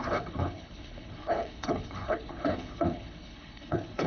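Spatula scraping and knocking against a skillet while stirring scrambled eggs and chopped salami, in about nine irregular strokes with the loudest near the end.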